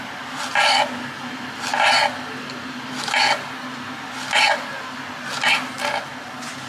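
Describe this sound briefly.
Kitchen knife slicing a peeled banana into diagonal slices on a wooden chopping board.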